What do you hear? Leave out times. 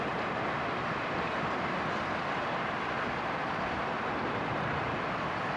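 Steady city traffic noise, an even hum without distinct events.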